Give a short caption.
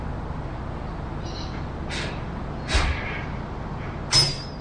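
A few short knocks and scrapes of wooden aircraft parts being handled and fitted together, over a steady low hum.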